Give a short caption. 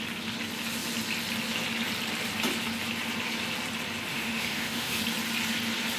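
Chicken breasts pan-frying in hot oil in a skillet, a steady sizzle, with a few light clicks of a fork against the pan as the pieces are turned.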